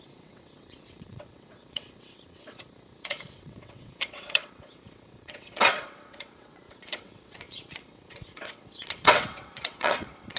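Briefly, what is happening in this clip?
Irregular metallic clicks and clanks from a 20-ton hydraulic shop press and its bottle jack being handled, with a few sharper knocks standing out among lighter ticks.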